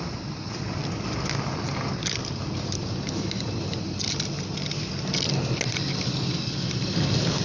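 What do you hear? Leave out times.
Single-phase AC sliding-gate motor running, driving the gate along its toothed rack: a steady low hum with scattered clicks and rattles.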